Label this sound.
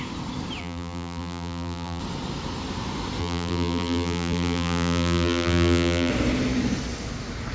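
vehicle engine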